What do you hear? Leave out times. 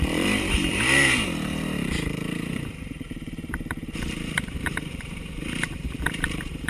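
Kawasaki KX450F single-cylinder four-stroke dirt bike engine running under changing throttle, its pitch falling early on and rising and falling again later, with clatter of the bike over rough ground.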